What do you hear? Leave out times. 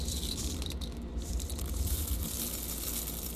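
Hard tumbling-media pellets and small metal pen parts clattering and scraping as they are loaded into a barrel tumbler, in several bursts with scattered sharp clicks, over a steady low machine hum.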